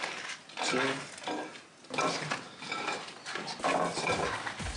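Light clatter and handling noise of chicken nuggets being taken from cardboard boxes and laid on a plate, in many short separate bits.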